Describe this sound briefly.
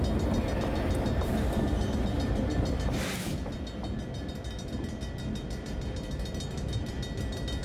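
Freight cars of a slow train rolling over the crossing with a heavy rumble.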